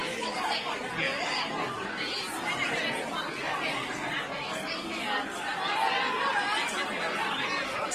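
Crowd chatter: many people talking at once in a crowded room, their overlapping conversations blending into a steady babble.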